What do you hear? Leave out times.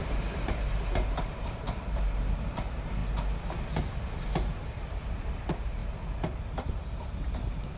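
Mark 3 passenger coaches of an HST rolling past close by: a low rumble with repeated sharp clicks as the wheels cross rail joints.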